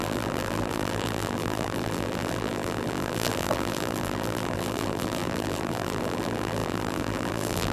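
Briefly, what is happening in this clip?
Hands and a wooden rolling pin working udon dough on a wooden board: a few sharp knocks and clicks, about six, spread out over a steady machine hum.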